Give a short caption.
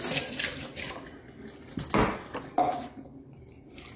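A few knocks as a plastic cup is set down on a stone counter.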